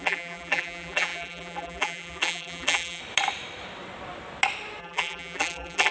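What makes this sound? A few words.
hammer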